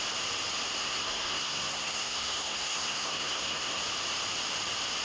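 Steady hiss of the recording's own background noise, with no other sound.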